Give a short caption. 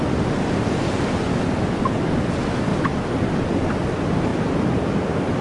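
Ocean surf and wind buffeting the microphone.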